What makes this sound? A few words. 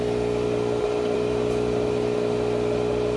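aquarium pump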